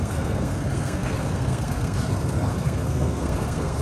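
Overhead electric hoist running steadily as it lowers a speedboat toward the water: a constant low motor and gear hum.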